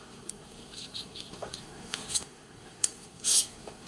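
Small steel brake parts, a pivot rod and its fittings, handled by hand: a few light metallic clicks and a short scrape about three and a half seconds in.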